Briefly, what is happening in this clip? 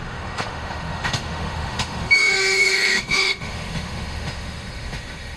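Two-car diesel railcar set running past.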